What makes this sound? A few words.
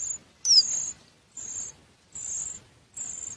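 bird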